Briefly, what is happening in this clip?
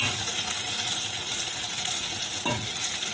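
Metal spoon stirring and scraping curdled milk solids in a stainless steel pot over heat, with a steady sizzle and irregular sharp clinks of the spoon against the pot as the milk is cooked down into kova.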